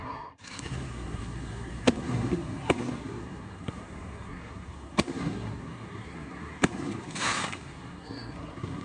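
Aerial fireworks going off: a few sharp bangs a second or two apart over a steady outdoor background, with a short hissing burst near the end.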